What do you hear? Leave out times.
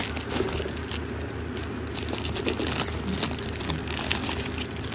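Crinkling and crackling handling noise as a DVD box set and the fabric around it are handled close to the phone's microphone, with many small irregular clicks over a low steady hum.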